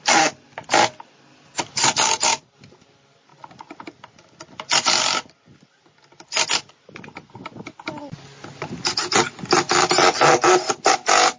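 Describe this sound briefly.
Cordless drill-drivers driving screws into pine.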